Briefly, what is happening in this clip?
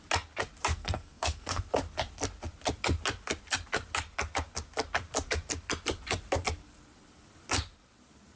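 Fingertips poking into a slab of thick slime, each poke making a sharp little click or pop.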